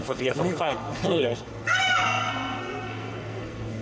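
Shouting voices: a few short calls, then one long drawn-out shout about two seconds in, over a steady low hum.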